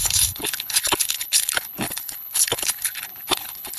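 Paper notebooks being handled and slid across a table: a brief rustle at the start, then faint scattered taps and rustles of paper.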